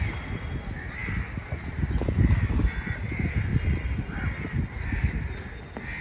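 Crows cawing again and again in quick succession, over a low rumble.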